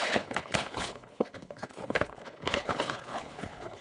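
Clear plastic blister packaging of a toy box crinkling and crackling as it is opened and handled, with several louder snaps.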